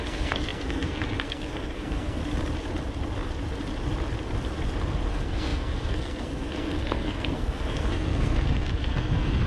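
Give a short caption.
Wind buffeting the microphone on a moving gravel bike, a heavy, uneven rumble, with the bike's rolling noise underneath.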